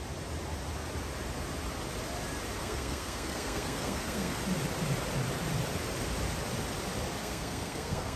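Steady rush of a rocky mountain stream cascading over small weirs, with faint voices of passers-by about halfway through.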